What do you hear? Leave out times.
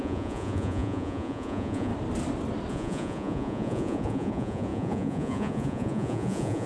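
Running noise heard inside a KiHa 40 diesel railcar under way: a loud, steady rumble of the diesel engine and wheels on the rails, with scattered clicks as the wheels cross rail joints.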